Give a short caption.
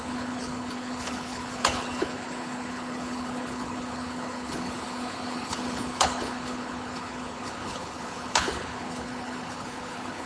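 Four-column stamping press running automatically.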